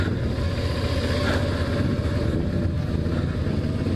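Suzuki V-Strom 650's V-twin engine running steadily at low revs as the motorcycle rolls slowly.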